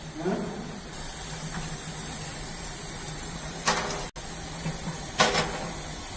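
Paper-capped glassware being set down in the steel basket of a vertical autoclave: two short clinks about a second and a half apart, over a steady high hiss.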